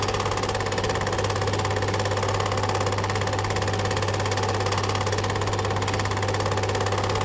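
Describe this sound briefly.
Film projector running: a steady mechanical whirr with a strong low hum.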